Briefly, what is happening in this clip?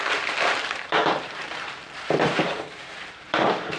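Plastic packaging bags crinkling and rustling as they are handled and pulled open, in irregular bursts with a few sharper crackles.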